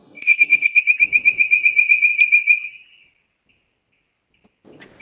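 Recorded call of a bird-voiced treefrog (Hyla avivoca): a rapid, bird-like run of repeated ringing whistles, about eight notes a second, lasting over two seconds, then after a pause a second run beginning near the end.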